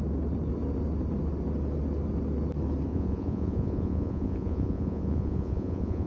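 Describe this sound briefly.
Jet airliner cabin noise: the loud, steady low rumble of the engines and airflow heard from inside the cabin, with a faint steady whine. It comes in several clips.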